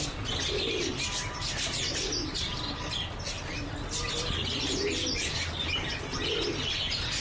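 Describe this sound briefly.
Fancy pigeons cooing over and over, low rising-and-falling coos, against the dense high chirping of many small aviary birds.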